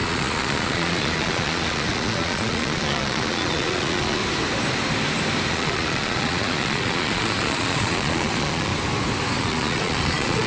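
Steady outdoor city background noise, an even hiss-like din, with a few low rumbling thumps near the end.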